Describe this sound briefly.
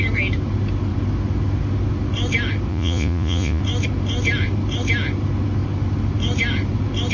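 Steady engine and road hum inside a car cabin, over which come short, very high-pitched squeaky voice-like sounds in quick runs.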